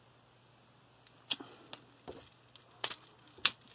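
Sharp plastic clicks and taps of a War for Cybertron Springer action figure's parts being pushed and snapped by hand. About ten come at irregular times, starting about a second in, with the loudest near the end.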